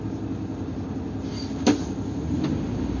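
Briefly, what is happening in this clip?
Solaris Urbino 12 city bus under way, heard from inside the passenger cabin: steady engine and drivetrain rumble with a whine that rises and falls in pitch several times.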